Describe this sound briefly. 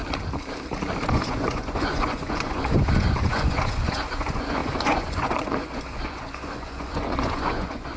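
Mountain bike descending a dirt trail: wind rumbling over the microphone, tyres rolling over dirt and rocks, and frequent rattles and knocks from the bike, surging louder several times.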